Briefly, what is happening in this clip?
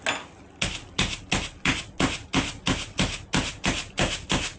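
Metal meat tenderizer mallet pounding chicken breasts through a plastic bag on a cutting board.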